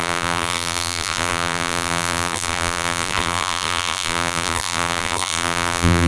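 Paper and cardboard watch packaging handled: a string of short dry rustles and sharp paper snaps as a metal mesh watch strap is slid out of its paper holder, busiest in the second half. A low steady rumble comes in near the end.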